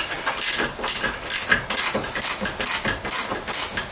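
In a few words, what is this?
ratchet wrench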